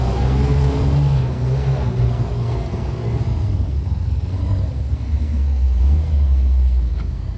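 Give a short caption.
Off-road vehicle's engine running hard over rough terrain, its revs rising and falling again and again.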